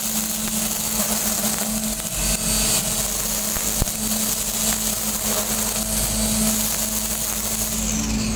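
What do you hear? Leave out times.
STIHL FSA 56 battery-powered string trimmer running steadily as it cuts grass: a constant motor hum under a high hiss from the spinning line.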